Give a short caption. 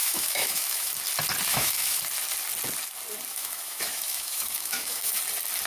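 Cauliflower patties sizzling as they shallow-fry in oil in a stainless steel frying pan.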